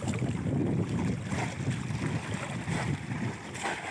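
Shallow muddy water sloshing and splashing as people wade and plunge bamboo cone fish traps into it, with wind rumbling on the microphone.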